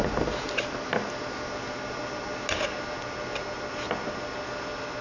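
A handful of light metal clicks and knocks, the sharpest about two and a half seconds in, as the primary clutch cover is fitted back on during reassembly of the clutch.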